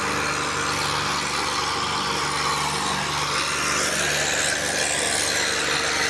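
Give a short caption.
New Holland 3630 tractor's diesel engine running steadily under load, pulling a fully loaded trolley.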